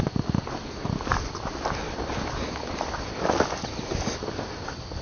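Footsteps through tall weeds and overgrown grass, with irregular crunches and plants swishing against legs as people push along a path.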